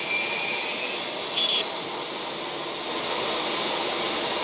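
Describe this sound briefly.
Steady stadium crowd noise from a football match.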